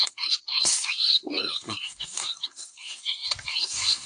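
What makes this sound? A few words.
rat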